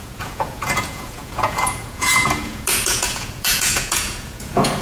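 Screwdriver tips clicking and scraping on the metal of a rear brake caliper and its pad spring clips as they are pried off by hand: a string of small, sharp metal clicks and taps, thickest in the middle, with a louder clank at the very end.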